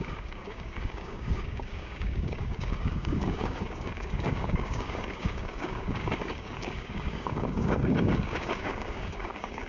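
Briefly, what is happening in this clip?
Electric unicycle riding over a rough, stony trail: wind buffeting the microphone with irregular knocks and crunches from the tyre on the ground, swelling louder a few times.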